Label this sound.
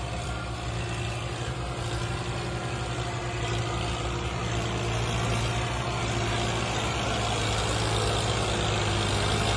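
tractor engine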